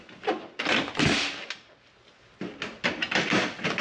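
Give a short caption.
Pneumatic nail gun firing repeatedly to fasten a J-channel trim at the foot of a corrugated galvanized metal wall: a series of sharp shots, some in quick succession.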